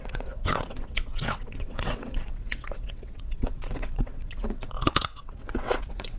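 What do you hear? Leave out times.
Close-up eating sounds of cooked small lobsters: shells cracking and being pulled apart by hand, with biting and wet chewing of the meat, in many irregular short cracks and clicks.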